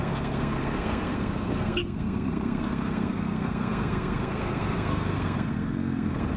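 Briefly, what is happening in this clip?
Motorcycle engine running at road speed under steady, heavy wind rush on the microphone.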